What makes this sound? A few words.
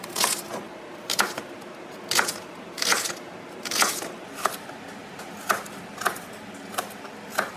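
knife chopping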